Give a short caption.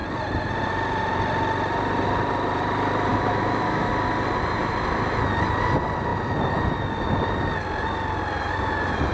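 Motorcycle engine running at a steady cruising speed on a dirt track, a continuous whine that dips briefly a couple of times, under road and wind noise.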